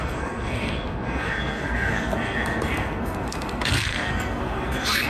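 Plastic supplement tub and drink bottle handled and opened, with a sharp, harsh clatter about three and a half seconds in.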